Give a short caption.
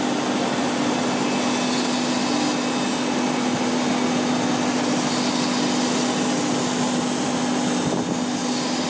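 CNC router spindle milling copper: a steady hum with a constant hiss of cutting and a few faint ticks.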